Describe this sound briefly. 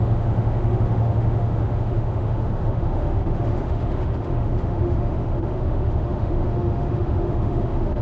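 Steady engine drone and road noise inside a truck's cab while driving, with a low hum throughout.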